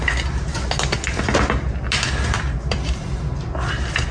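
Light, irregular clicks and taps of hands handling small objects and packaging on a tabletop, thinning out in the last couple of seconds.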